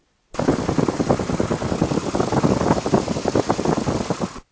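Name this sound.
aircraft engine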